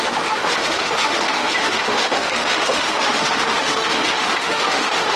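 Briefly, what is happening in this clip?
Narrow-gauge steam locomotive No. 5 Hamra, a 0-4-4-0, approaching with its train of coaches, the wheels clattering over the rails and growing louder as it comes alongside.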